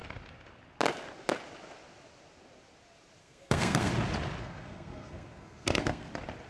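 Fireworks shells bursting overhead. Two sharp bangs come about half a second in, then a loud boom near the middle that rumbles on and fades over a couple of seconds, then two quick pairs of bangs near the end.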